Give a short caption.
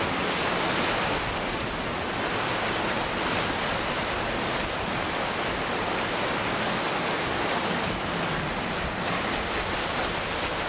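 Steady wash of surf breaking in a rough inlet, with wind buffeting the microphone.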